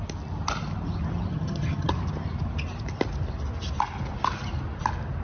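Pickleball rally: paddles popping the hard plastic ball about seven times in a sharp, ringing series, the hits coming quicker from about three and a half seconds in as the players volley at the net.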